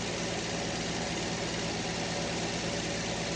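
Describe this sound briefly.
Circular sawmill running: its engine going steadily under the large spinning saw blade.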